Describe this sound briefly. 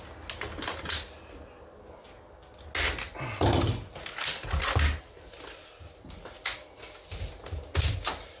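Side cutters snipping plastic packaging ties off a Traxxas X-Maxx RC truck's chassis, with the ties pulled free as the truck is handled. Irregular sharp clicks and snaps come with dull knocks.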